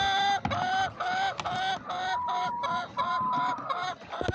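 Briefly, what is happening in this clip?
A hen sitting on eggs in a nest box clucks as a hand reaches under her for the eggs. She gives one drawn-out call.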